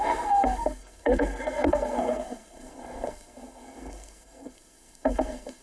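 Water splashing and gurgling around the camera at the sea surface, in several uneven bursts, the loudest about one to one and a half seconds in and a short last one near the end.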